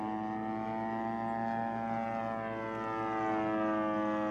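DLE 55 single-cylinder two-stroke gasoline engine of a large radio-controlled Tiger Moth biplane running in flight. Its note rises a little in pitch and grows louder around the middle.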